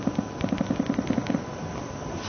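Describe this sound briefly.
iQOO 7 smartphone's haptic vibration motor buzzing in rapid ticks, picked up by a lavalier microphone resting on the phone. It comes in short bursts early on as keys are tapped.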